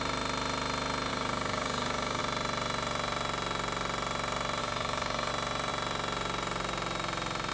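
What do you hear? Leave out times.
Kohler air-cooled single-cylinder diesel engine running steadily at speed on biodiesel, loaded by a dynamometer.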